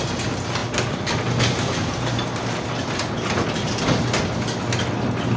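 Chamberlain WD832KEVG garage door opener running, raising the garage door: a steady low motor hum with irregular clicks and rattles from the door travelling along its track.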